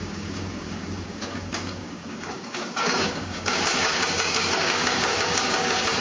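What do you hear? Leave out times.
Hydraulic rock breaker on a Komatsu PC200 excavator hammering limestone in a rapid, steady train of blows over the running diesel engine.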